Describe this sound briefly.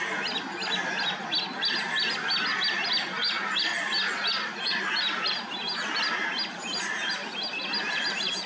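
A dawn chorus of birds chirping and singing, many quick repeated high notes over a steady background hiss.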